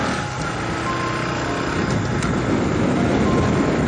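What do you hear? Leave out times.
Bajaj Pulsar NS200 motorcycle running under way.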